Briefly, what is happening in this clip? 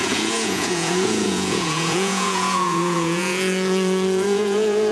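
A small rally hatchback's engine is revved hard at speed. Its pitch climbs through each gear and falls at each shift or lift-off.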